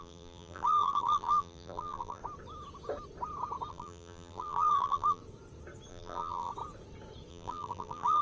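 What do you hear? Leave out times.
Zebra doves (perkutut) singing: phrase after phrase of quick, staccato cooing notes.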